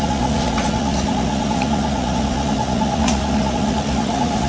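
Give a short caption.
Steady hum and low rumble inside the car of a Kawasaki C151 MRT train, with a few faint clicks and no change in pitch.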